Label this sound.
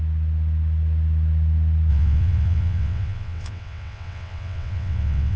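drone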